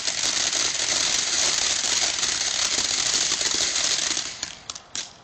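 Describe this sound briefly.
Ground fountain firework spraying sparks with a dense hiss and crackle.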